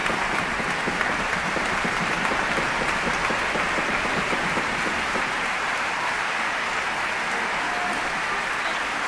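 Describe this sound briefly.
Concert-hall audience applauding after an orchestral performance.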